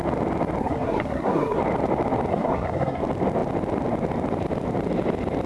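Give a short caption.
Steady wind and road noise from a camera on a moving handcycle, with motor traffic running alongside on the same road.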